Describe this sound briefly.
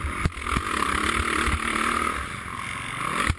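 Honda CRF450 dirt bike's single-cylinder four-stroke engine revving up and down through the gears, heard from the rider's helmet with rushing wind. A few sharp knocks cut in along the way.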